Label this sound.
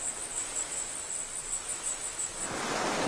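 stream water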